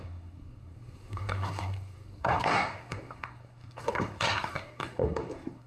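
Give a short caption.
A smartphone and its cardboard retail box being handled on a table: a string of sharp taps and knocks as the phone is set into the box tray and moved about, with brief rustling of the paper inserts.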